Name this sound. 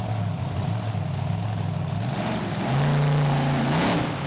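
monster truck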